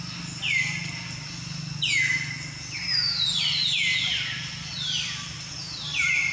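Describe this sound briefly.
Birds calling: many short, downward-sweeping chirps, repeated irregularly and overlapping, over a steady low rumble and a faint high, even whine.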